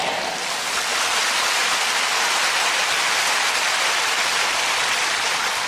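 A large congregation applauding steadily, the clapping beginning to die away near the end.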